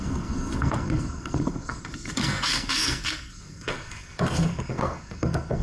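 Scattered knocks, taps and clicks of hand tools and a cordless impact driver being handled against a timber door and its frame, as the driver is set to the hinge screws. The knocks come in clusters about midway and again a little later.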